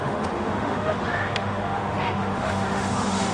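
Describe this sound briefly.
Scattered distant shouts and calls from players and spectators across a soccer field over a steady outdoor background.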